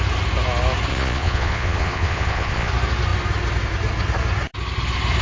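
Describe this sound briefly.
Indistinct voices of people talking over a strong, steady low rumble, with the sound changing abruptly a few times.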